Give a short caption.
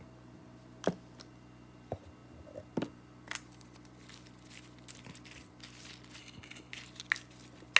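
Scattered light clicks, taps and crinkling from a plastic salad dressing bottle being handled and poured over a salad, and a plastic fork tossing the leaves on a paper plate.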